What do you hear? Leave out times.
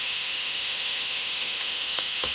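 Bathroom sink faucet running, its stream splashing steadily onto a towel barrier lining the basin.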